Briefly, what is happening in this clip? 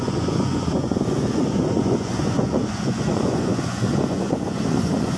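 Diesel engine of a Mercedes-Benz truck running steadily under a heavy load of stone blocks, with wind buffeting the microphone.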